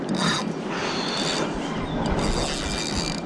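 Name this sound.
fishing reel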